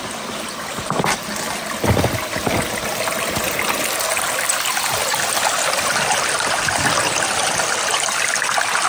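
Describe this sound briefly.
Small rocky forest creek trickling and splashing over stones, growing louder as the camera nears the water.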